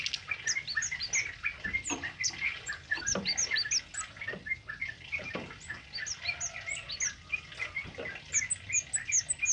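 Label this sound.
songbird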